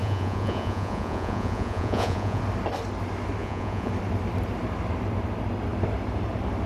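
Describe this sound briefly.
ADH11 diesel railcar running, heard from on board.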